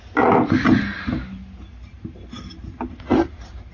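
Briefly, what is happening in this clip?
Hands working the shifter drum and gears in a Harley-Davidson four-speed hand-shift transmission lid to line up the angled gear: rubbing and scraping of the metal parts with a few separate sharp metal clicks.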